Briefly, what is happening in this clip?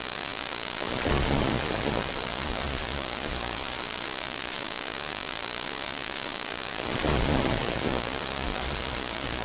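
Wind buffeting the microphone over a steady hiss of outdoor noise.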